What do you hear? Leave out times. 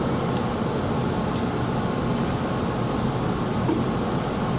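Electric commuter train running along the track, heard from the front of the car as a steady rumble of wheels on rails.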